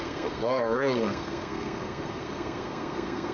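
A man's short hum with a wavering pitch about half a second in, over a faint steady low hum in a car cabin.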